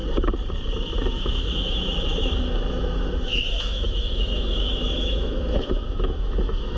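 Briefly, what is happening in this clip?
Go-kart running at speed around an indoor track, heard from a camera mounted on the kart: a steady, loud running noise with heavy low rumble and a constant high whine, broken by occasional sharp clicks and knocks.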